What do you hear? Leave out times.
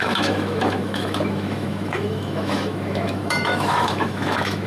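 Spatula scraping and clinking against a metal kadai as fried prawns are tipped into thick gravy and stirred, in a string of short, uneven knocks. A steady low hum sounds underneath.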